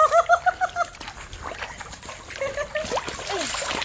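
A fast run of short, high-pitched calls in the first second, then irregular splashing and sloshing in shallow, muddy pond water as people wade in to land a hooked fish.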